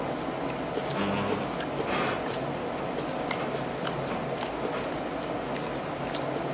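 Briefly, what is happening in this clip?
A person chewing a whole California red chile pepper with the mouth closed: soft crunching and wet mouth clicks scattered throughout, over a steady low hum.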